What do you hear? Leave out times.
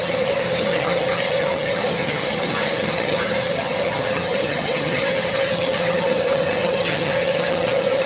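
Aquarium pump running steadily: a constant hum under an even hiss of moving, trickling water.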